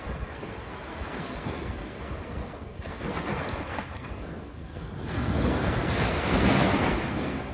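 Small waves breaking and washing up a sandy beach, with wind on the microphone. A louder wash of surf swells up about five seconds in and fades near the end.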